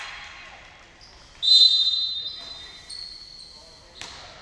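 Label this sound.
whistle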